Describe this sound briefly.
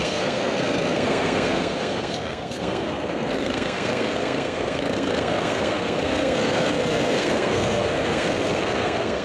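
KTM 450 XC-W dirt bike's single-cylinder four-stroke engine being ridden hard, the revs rising and falling with the throttle.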